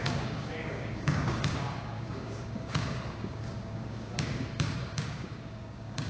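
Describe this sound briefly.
A basketball dribbled on a hardwood gym floor, its bounces echoing in the hall.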